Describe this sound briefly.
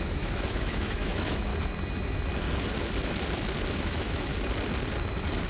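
Tour helicopter in flight with its doors off: steady loud rotor and engine noise mixed with wind rushing over the microphone.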